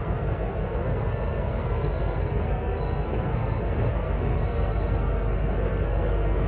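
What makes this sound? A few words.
freight train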